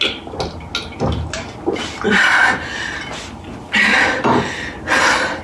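A woman breathing hard, with several heavy exhales a second or so apart, catching her breath after a strenuous exercise set.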